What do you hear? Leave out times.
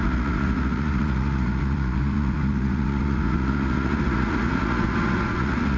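Engine of a small ski-equipped light aircraft running steadily in low flight.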